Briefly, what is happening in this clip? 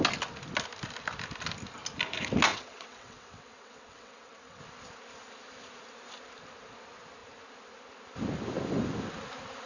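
Honeybees from a large, exposed colony buzzing steadily in the air around the opened wall. Several bunches of sharp knocks and wooden creaks come and go as boards are pried off the wall.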